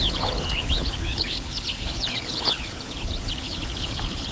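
Small birds chirping: many quick, high chirps overlapping, over a steady low rumble.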